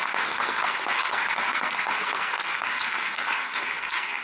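Audience applauding: a round of many hands clapping at once, slowly thinning out near the end.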